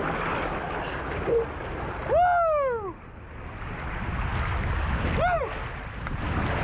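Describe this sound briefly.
A steady rush of sliding water and air noise from a ride down a water-park body slide, broken by four short whoops from the rider that rise and fall in pitch.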